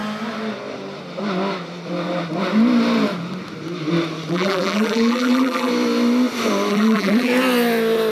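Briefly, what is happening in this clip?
Peugeot 205 rally car engine revving hard through corners, its pitch repeatedly climbing and dropping with throttle and gear changes.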